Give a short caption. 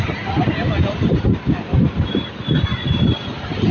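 Wind buffeting the microphone in irregular low gusts, over a steady hum of road traffic.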